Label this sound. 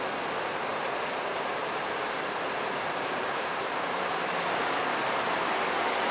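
traffic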